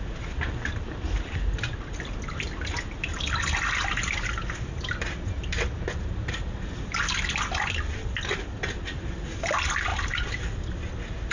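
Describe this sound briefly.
Grated coconut being squeezed by hand with water in a metal colander, with the coconut milk dripping and trickling into a pan below. Several louder wet squelches come at intervals as the pulp is pressed.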